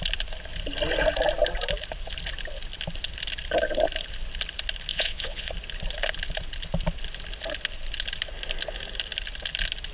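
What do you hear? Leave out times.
Underwater water noise heard by a GoPro while snorkeling.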